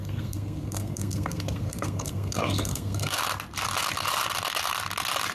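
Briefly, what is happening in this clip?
Many glass marbles rolling and rattling down a grooved wooden marble-run board, knocking against each other and dropping into a plastic toy dump truck's bed.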